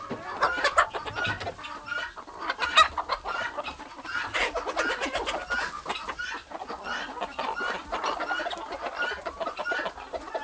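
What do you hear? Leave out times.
A flock of chickens clucking continuously, many short overlapping calls, while they feed on a pile of fresh greens.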